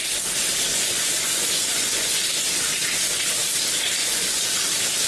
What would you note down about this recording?
During all the evening, a brutal sleet shower is falling on a small very solitary hamlet named Le Fau, in the Cantal mountains. From the front of a small degraded building, water is falling on the ground.